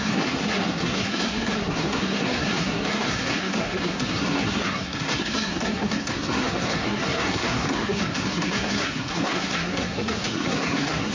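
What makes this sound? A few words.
train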